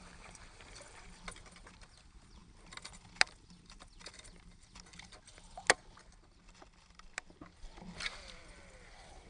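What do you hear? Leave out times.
Baitcasting reel in use while a lure is cast and retrieved for giant snakehead: a steady faint background with four sharp clicks from the reel and tackle.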